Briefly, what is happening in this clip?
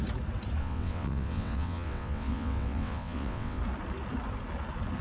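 Wind rumbling on a handlebar-mounted phone microphone as a Carrera Kraken mountain bike rolls along a road.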